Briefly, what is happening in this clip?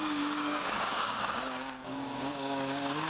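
Rally car engine revving hard through the gears on a snow stage.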